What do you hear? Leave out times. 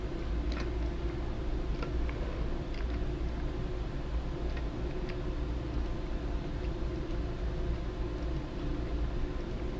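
Steady low background hum of a computer or room, with a few faint, scattered computer-mouse clicks.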